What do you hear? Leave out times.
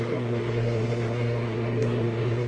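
Steady low hum of a running machine.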